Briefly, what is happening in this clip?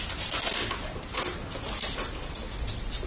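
A folded sheet of paper being pulled out and unfolded: several short rustles and crinkles.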